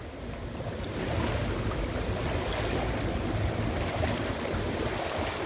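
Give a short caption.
Swift, rain-fed stream rushing around rocks while someone wades through it, with wind rumbling on the microphone.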